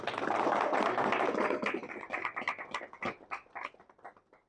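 A group of people clapping together: the applause swells, then thins out to scattered claps and dies away. A single sharp click comes near the end.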